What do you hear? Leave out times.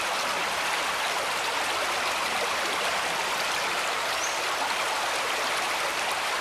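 Shallow woodland brook flowing over stones, a steady babble of running water.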